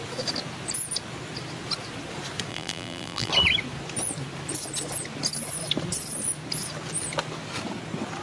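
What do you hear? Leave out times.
Newborn macaque infant crying in distress with repeated thin, high-pitched squeaks and squeals.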